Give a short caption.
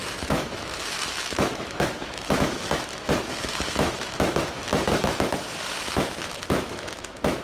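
Fireworks display: aerial shells and crackling stars going off in quick succession.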